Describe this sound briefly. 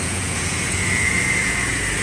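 Diesel engine of a loaded Isuzu Giga truck running under load on a steep climb.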